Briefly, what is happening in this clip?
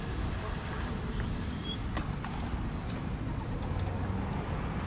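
Road traffic heard from a bicycle-mounted GoPro while riding: a steady low rumble with many short clicks and rattles.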